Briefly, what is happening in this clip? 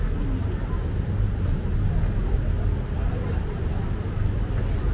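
Busy street ambience: a steady low rumble of road traffic, with faint voices of people nearby.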